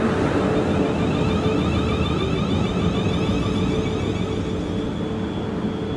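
Class 450 Desiro electric multiple unit running past close by: steady wheel-on-rail running noise with a steady electric hum, gradually getting quieter over the last few seconds as the coaches go by.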